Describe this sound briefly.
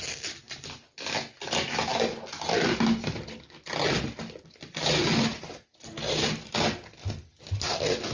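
Clear protective plastic film being peeled off a new washing machine's control panel and door, crinkling and tearing in a string of separate pulls with short pauses between them.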